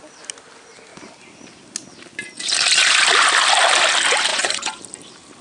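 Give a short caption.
A sharp knock.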